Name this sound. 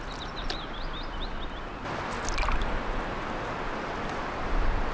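canoe paddle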